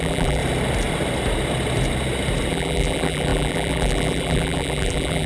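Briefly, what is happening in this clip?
Aeroprakt A22 Foxbat light aircraft's engine and propeller running at a steady low power while taxiing, a continuous drone under a wide hiss.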